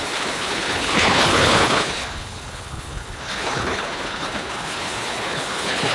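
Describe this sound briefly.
Gentle ocean surf washing up on a sandy beach, rising and falling in slow swells as each wave breaks and runs out.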